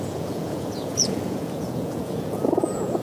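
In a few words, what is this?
pigeon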